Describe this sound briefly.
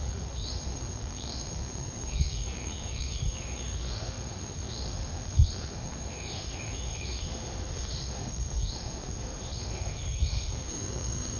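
Outdoor insect and bird ambience: a steady high insect whine, with a bird repeating short falling chirps in long runs.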